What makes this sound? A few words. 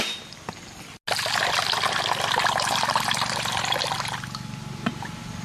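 pouring water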